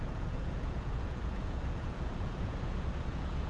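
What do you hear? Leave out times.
Street traffic noise at a red light: vehicles idling and moving in the queue, a steady low rumble.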